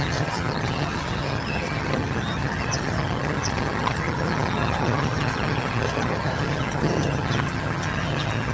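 Outdoor ambience: scattered short bird chirps over a steady low rumble of background noise.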